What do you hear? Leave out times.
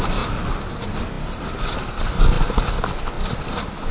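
Mountain bike running down a rough dirt trail: tyres rumbling over the ground with repeated irregular clattering knocks from the bike.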